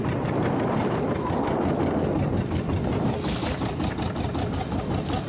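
Small wooden fishing boat's engine running over the sound of the sea: waves slapping against the hull, with a burst of spray hissing about three seconds in.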